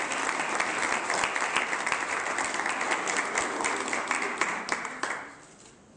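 Audience applauding, dense clapping that dies away about five seconds in.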